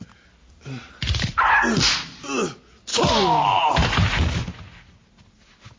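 Fight sounds: sudden blows with a man's cries that fall in pitch, a shorter one about a second in and a longer one about three seconds in, then a few faint knocks near the end.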